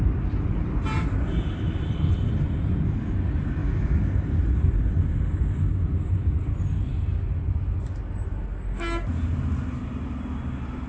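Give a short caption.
Road and engine noise heard from inside a moving car in dense city traffic.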